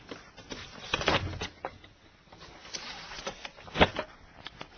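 Rustling and a string of small knocks and scrapes, with a louder rustle about a second in and a sharp knock about four seconds in.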